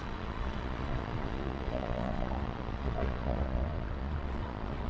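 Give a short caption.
Street traffic.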